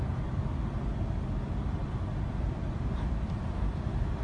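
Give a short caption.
Semi-truck cab noise at highway speed: a steady, low engine and road drone.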